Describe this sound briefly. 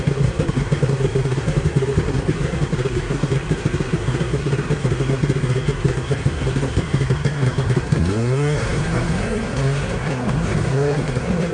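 1972 Ski-Doo Nordic 440's two-stroke engine running, warming up after a cold start, now that its fuel pump is pumping again.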